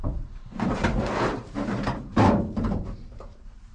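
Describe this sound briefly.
Rubber floor mat being pulled up and dragged off the metal floor of a Ford E-150 cargo van: several noisy scraping, rustling bursts.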